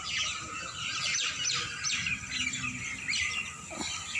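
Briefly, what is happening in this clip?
Many small birds chirping throughout.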